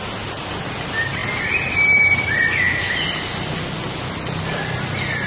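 Outdoor ambience with a songbird giving a few short whistled phrases. The loudest comes about two seconds in, and a short falling whistle comes near the end, over a faint steady low hum.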